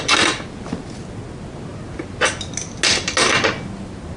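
Adjustable wrench clinking on the rear axle nuts of a child's steel bike as the training-wheel nuts are tightened down. A burst of sharp metal clicks comes at the start, then a pause, then another run of clicks past the middle.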